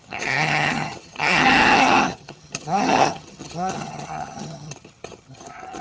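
Long, wavering, drawn-out cries, animal-like: three loud ones in the first half, then fainter ones.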